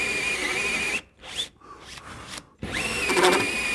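Power drill turning a hole saw through a wooden door, boring the hole for the door-handle mechanism from the second face so the wood does not tear out. The motor whines steadily, stops a little over a second in, and starts again about three seconds in.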